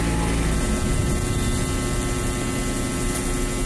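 Steady electrical mains hum with a faint hiss, easing slightly in level.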